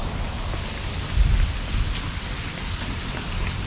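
Steady outdoor noise with a low rumble about one and a half seconds in, typical of wind on a handheld camera's microphone.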